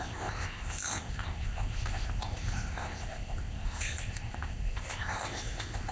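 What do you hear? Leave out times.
A baby macaque biting into and chewing strawberries.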